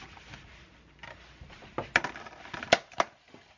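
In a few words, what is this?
food handling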